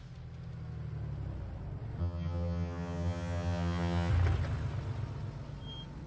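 Box delivery truck's engine running as it drives along the street. The low rumble builds to its loudest about four and a half seconds in, then eases off.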